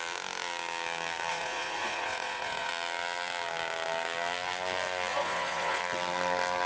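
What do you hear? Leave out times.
25cc engine of an R/C model lobster boat running under way, its pitch repeatedly dropping and climbing again as the throttle is eased off and opened up.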